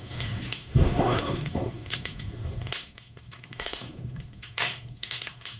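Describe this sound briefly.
Wood fire burning in a stove's firebox, crackling with irregular sharp snaps and pops.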